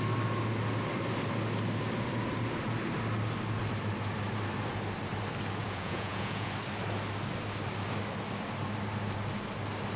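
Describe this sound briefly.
Center-console boats' multiple outboard motors running at speed, a steady engine drone over the rush of hull spray and waves.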